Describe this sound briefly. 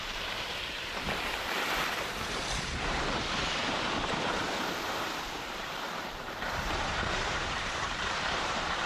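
Wind buffeting the camera microphone of a skier going downhill.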